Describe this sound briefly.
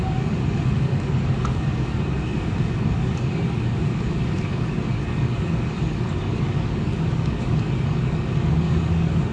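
Steady low background hum with a few faint ticks as a hand screwdriver turns a small screw into a 3D-printed plastic RC chassis.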